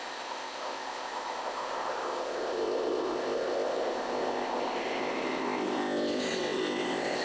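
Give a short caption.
Diesel engine of a JCB JS205SC crawler excavator working under load as it digs.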